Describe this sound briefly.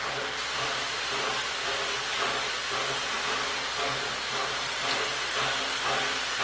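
Steam locomotive working a train of coaches away up the line: steam hissing with a regular beat of exhaust chuffs.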